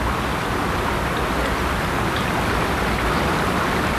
Lindenpl., Bad Berka, Deutschland - River tones, forms, and gestures 3- 200421.PM22-23
A binaural recording.
Headphones recommended for best listening experience.
A personally "defined" 400 Meter space of the Ilm river revealing its diverse tones, forms and gestures. The night peripheral ambience is relatively calm so there is less masking of the space.
Recording technology: Soundman OKM, Zoom F4.